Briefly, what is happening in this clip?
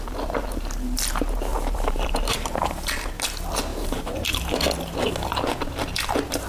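Close-miked eating sounds: wet chewing with frequent sharp clicks and smacks, and the squish of fingers mixing rice into thick paneer gravy in a bowl.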